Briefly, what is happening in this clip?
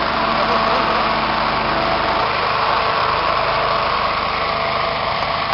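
Tractor-drawn centrifugal nebulizer sprayer at work.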